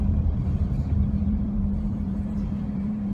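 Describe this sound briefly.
A car driving slowly in town, heard from the car itself: a steady low rumble of engine and tyres on the road.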